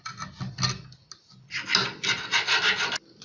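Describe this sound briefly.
Hand file rasping along a rusty steel pruner handle, taking off rust in repeated runs of strokes broken by short pauses.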